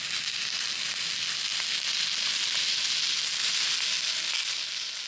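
Sausage sizzling and crackling as it fries, a steady hiss with fine spitting ticks.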